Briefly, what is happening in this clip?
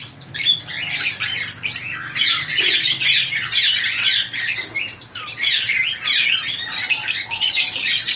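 Many small cage birds chirping and chattering continuously in a busy aviary, dense and high-pitched.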